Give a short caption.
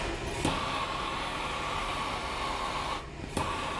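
Torch flame hissing as a copper pipe joint is heated and soldered, over the loud steady running noise of boiler-room machinery, with a few sharp metallic clicks.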